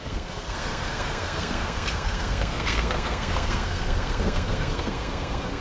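Strong wind buffeting the microphone: a steady rushing noise with a heavy low rumble, swelling in the middle.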